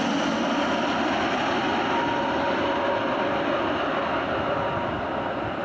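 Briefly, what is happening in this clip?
Jet engines of an Airbus A380 at taxi power.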